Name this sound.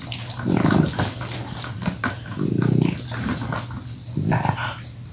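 dog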